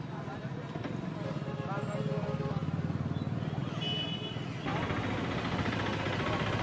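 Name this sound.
traffic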